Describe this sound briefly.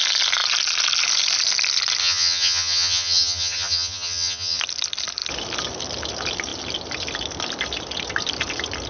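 Sausages sizzling and spitting in a cast-iron frying pan on a folding wood-burning camp stove.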